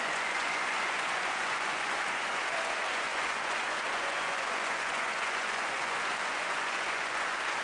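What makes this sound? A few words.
audience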